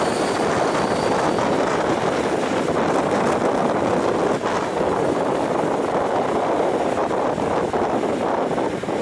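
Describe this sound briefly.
EN57 electric multiple unit running along the line, heard on board: a steady, loud rumble of wheels on rail and running gear.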